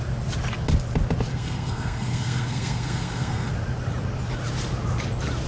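A sharp knock, followed by two lighter clicks, about a second in as junk from a curbside trash pile is handled, over a steady low hum.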